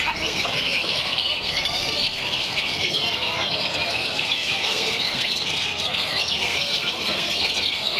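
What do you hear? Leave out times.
Many caged oriental magpie-robins singing at once in a dense, continuous chorus of fast, overlapping whistles and chatter.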